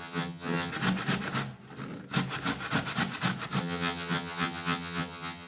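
Tomato and garlic being grated on a stainless-steel box grater into a frying pan: quick rasping strokes, about four a second, with two short pauses.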